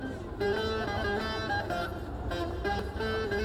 Istanbul, Istiklal. - Streetmusician playing Saz at Istiklal Caddesi